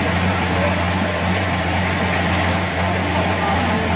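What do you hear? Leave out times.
Engine of a pro street 1965 Chevrolet Chevelle Malibu idling steadily with a low, even rumble.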